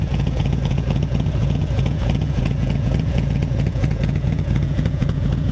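Harley-Davidson Milwaukee-Eight V-twin with a Fueling Reaper 465 cam idling steadily through a Khrome Werks Dominator 2-into-1 exhaust, heard from behind the muffler.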